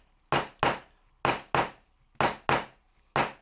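A small hand hammer tapping a part home in a 1/6 scale Armortek M26 tank's metal drive case assembly. It gives sharp strikes, mostly in quick double taps about once a second.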